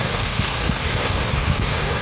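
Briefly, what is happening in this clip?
Steady rush of flowing river water.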